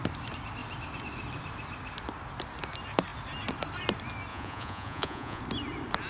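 Open-field ambience: a steady low rumble, scattered sharp clicks and birds calling. There is a short run of repeated high notes about two seconds in, and quick rising chirps near the end.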